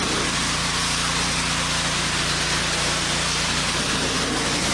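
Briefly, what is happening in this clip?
Gas pressure washer running steadily: the Honda GX200 single-cylinder engine drones under the hiss of the water jet spraying a tractor tyre and wheel rim.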